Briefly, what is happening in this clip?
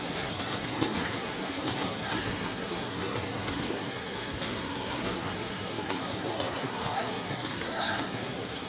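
Football match on the pitch.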